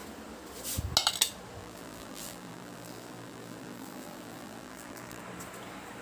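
A steel plate clinking and knocking a few times in quick succession about half a second in, then only a low steady background hiss.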